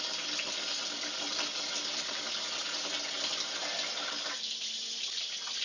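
Water running steadily from a tap and splashing into a sink onto a plucked chicken carcass as it is rinsed by hand. The splashing thins a little about four seconds in.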